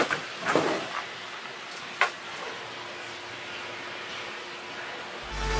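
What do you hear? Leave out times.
Irregular clicks, knocks and clatter of hands handling a hose and a self-serve water vending machine.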